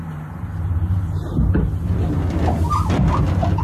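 A sliding door moving somewhere far off in a dark house: a faint rumble with a couple of soft knocks, over a steady low hum.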